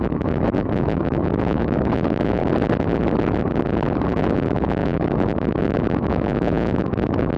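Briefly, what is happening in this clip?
Steady, loud wind rush on a camera microphone travelling at about 30 mph, mixed with the hum of tyres on tarmac.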